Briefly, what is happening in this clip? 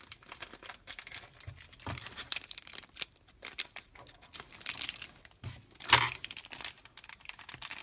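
Small clear plastic bag holding the toy's little knife accessory being handled and opened by hand: an irregular run of crackles and sharp clicks.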